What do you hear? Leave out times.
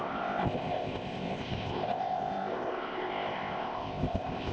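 Honda S2000's four-cylinder engine heard from inside the cabin, driven hard through an autocross course. Its pitch climbs again and again under acceleration and drops back between the climbs, over a steady rush of road noise.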